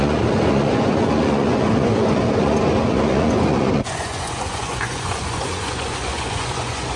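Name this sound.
fountain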